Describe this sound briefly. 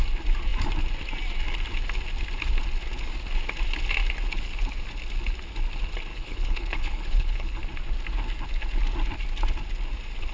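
Mountain bike rolling over a gravel dirt road, heard through a handlebar-mounted camera.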